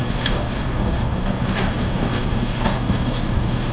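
Dry-erase marker writing on a whiteboard: a few short, scattered scratches and squeaks over a steady low room hum.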